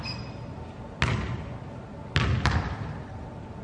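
Basketballs bouncing on a hard gym floor: three echoing bounces, the last two close together, with a brief high squeak just after the start.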